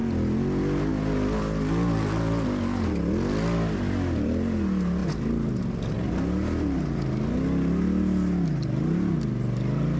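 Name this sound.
UTV engine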